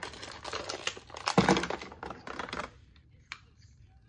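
Clear plastic toy packaging crinkling and rustling as it is handled and pulled open, loudest about one and a half seconds in, then dying down to a few light clicks after about three seconds.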